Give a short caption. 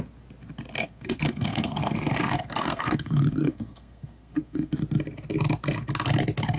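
Pink plastic diamond-painting pen scraping and tapping across the rows of faceted drills on a finished diamond painting: faint, irregular crackly scratching strokes with scattered sharp clicks.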